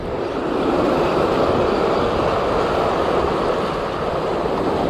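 Sea surf washing over shoreline rocks: a steady rushing that swells over the first second and then holds.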